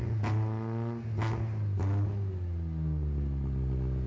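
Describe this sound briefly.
Ford Ka's four-cylinder engine revved repeatedly through a new 2.5-inch cat-back exhaust with a Borla Pro XS muffler. It idles briefly.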